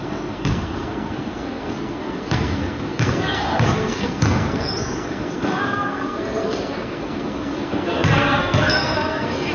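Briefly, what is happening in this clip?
A basketball dribbled and bouncing on a hardwood gym floor: irregular sharp bounces that echo in the large gym, over a low murmur of players' and spectators' voices.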